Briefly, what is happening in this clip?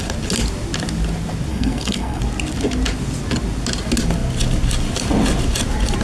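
Scattered small clicks and taps of a screwdriver working the terminal screws of a contactor, with wires being handled.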